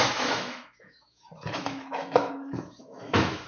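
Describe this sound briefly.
A glass being wiped dry with a cloth towel, with several short bursts of rubbing and knocks of dishware.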